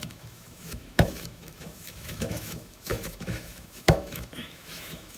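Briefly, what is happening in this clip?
Hands working a ball of oiled bread dough on a wooden board: soft rubbing and handling noise with a few sharp knocks against the board.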